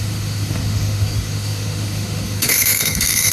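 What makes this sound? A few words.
welder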